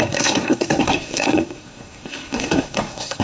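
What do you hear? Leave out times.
Light metal clicks and scratches, in irregular bunches, as pliers and fingers work a small nut onto a tube shield base bolt under a tube socket inside an aluminium amplifier chassis.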